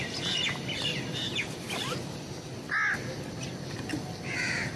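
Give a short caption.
Birds calling: scattered short chirps and tweets from several birds.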